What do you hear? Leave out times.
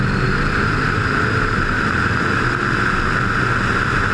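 Modified Ford Mustang V8 accelerating hard from a launch.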